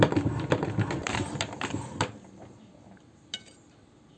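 Hand-cranked metal meat grinder being turned, with rapid clicking and grinding as it forces soft ice cream through the plate; it stops about two seconds in. Two single light clicks follow near the end.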